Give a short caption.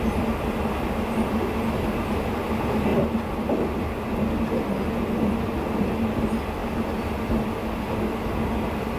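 Twilight Express sleeper train running at speed, heard from inside a passenger coach: a continuous rumble of wheels on rail with a steady hum under it.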